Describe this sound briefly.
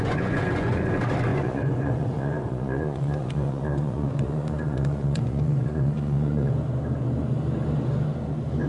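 Ride noise inside a six-seat Leitner gondola cabin: a steady low hum from the moving cabin and cable.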